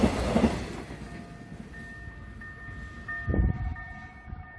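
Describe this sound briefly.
Loaded cement freight train of bulk hopper wagons passing close, its wheels clacking over the rail joints in a steady rhythm, with a level-crossing warning bell ringing.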